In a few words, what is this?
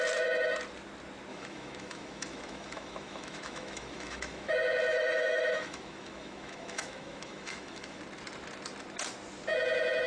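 telephone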